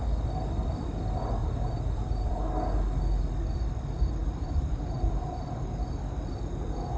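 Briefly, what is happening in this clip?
Insects chirping steadily, a continuous high trill with a rapid pulsing chirp over it, above an uneven low rumble.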